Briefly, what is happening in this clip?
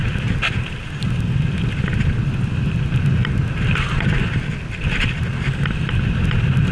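Mountain bike rolling fast down a packed-dirt trail: a steady rumble of tyres and wind.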